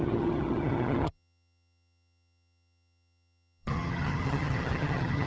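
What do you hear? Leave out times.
Motor scooter engine running in city traffic, its note rising and falling.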